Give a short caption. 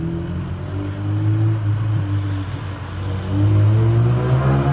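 Car engine accelerating along a street.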